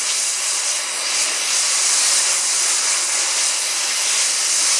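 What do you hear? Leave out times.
Propane torch burning with a steady hiss, its flame held on a stuck brake drum retainer screw to heat it red hot so that it will turn out.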